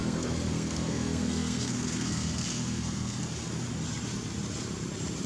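A motor engine running with a steady low hum, fading about three and a half seconds in, over a faint even hiss.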